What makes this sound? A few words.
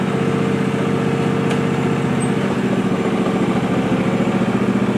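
lawn tractor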